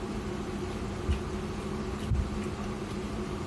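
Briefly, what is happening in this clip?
A man eating rice by hand.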